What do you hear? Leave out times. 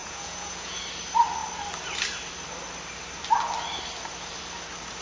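A bird calling in the forest.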